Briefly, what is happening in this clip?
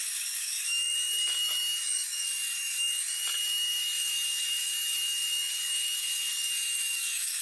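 Handheld rotary tool with a small grinding stone running at high speed: a steady high-pitched whine whose pitch wavers slightly as the stone is worked against the steel jaws of needle-nose pliers.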